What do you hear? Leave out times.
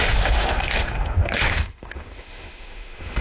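Kayak capsizing and rolling back up in whitewater.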